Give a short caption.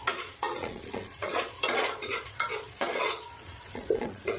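Chopped onion, garlic, ginger and chili sizzling steadily in hot oil in a metal pot, with a spoon scraping and knocking against the pot in irregular bursts as they are stirred.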